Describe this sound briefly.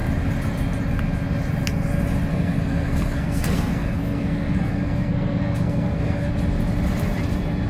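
VDL SB200 Wright Commander single-deck bus heard from inside the cabin while driving: a steady engine and road drone with a constant whine.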